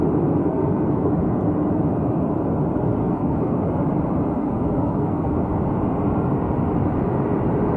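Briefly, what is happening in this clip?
Boeing 737's jet engines running at taxi idle.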